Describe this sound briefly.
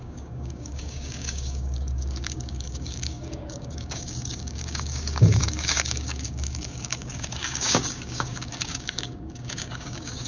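Aluminium foil being crumpled and pulled apart by hand to unwrap a toy car, crinkling irregularly throughout.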